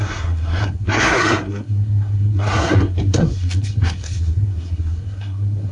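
Kitchen utensils being handled and set into a countertop utensil holder: a couple of brief rustles, then light clinks and knocks from about halfway in, over a steady low hum.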